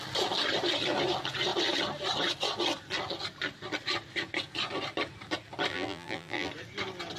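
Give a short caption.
Stir-frying noodles in a large steel wok.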